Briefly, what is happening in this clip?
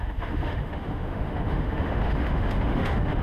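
Mountain bike rolling fast down a dirt singletrack: tyre rumble over dirt and leaf litter under wind buffeting the microphone.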